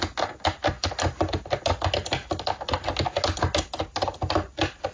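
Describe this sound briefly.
Typing on a computer keyboard.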